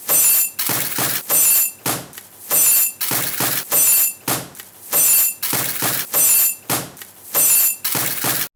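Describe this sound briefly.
A rhythmic percussion beat of sharp, clattering hits in a repeating pattern, some hits carrying a high ringing tone.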